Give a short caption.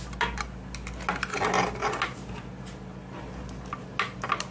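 Scattered clicks, taps and rubbing of small hard objects being handled, over a steady low hum.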